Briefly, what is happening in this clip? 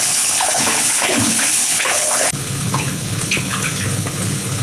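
A steel ladle stirring thin ragi and rice dosa batter in a steel bowl, with sloshing and many light clinks against the bowl.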